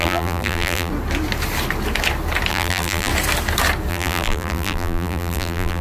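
Irregular clicks, knocks and rustling of things being handled, over a steady low hum.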